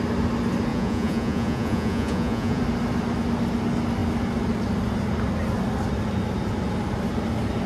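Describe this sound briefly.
Singapore MRT train running at steady speed between stations, heard from inside the carriage: a continuous rumble with a steady hum.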